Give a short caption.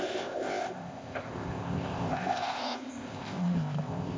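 BMW E36 Compact's engine revving hard and falling back again and again as the car is thrown around a dirt slalom course.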